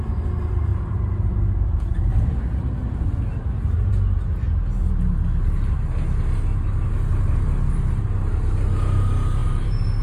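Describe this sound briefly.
Double-decker bus in motion, heard from its upper deck.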